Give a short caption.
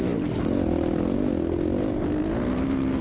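KTM 500 EXC's single-cylinder four-stroke engine running hard at race speed.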